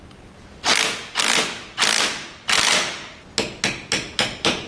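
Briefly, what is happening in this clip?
Socket ratchet wrench clicking as it turns bolts on a Honda Cub engine's clutch. There are four longer sweeps of fast ratcheting.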